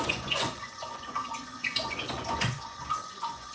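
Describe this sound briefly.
Ceramic tabletop cascade fountain, water trickling and dripping from jar spouts into the bowls below: a soft, continuous patter of small drips.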